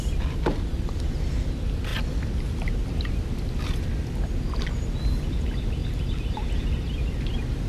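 Kayak being paddled with a double-bladed paddle: blade strokes through the water with scattered sharp knocks and drips, over a steady low rumble.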